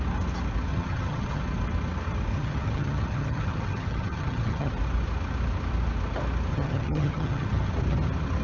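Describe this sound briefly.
Caterpillar 416E backhoe loader's diesel engine running steadily.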